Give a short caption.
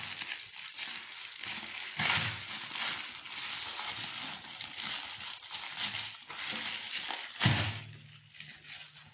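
Plastic courier mailer and bubble-wrap pouch being torn open and handled, with continuous crinkling and rustling of plastic.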